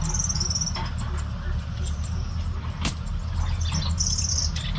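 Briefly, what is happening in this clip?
A steady low rumble, with scattered dull knocks and scrapes as a knife and hands dig into dry soil.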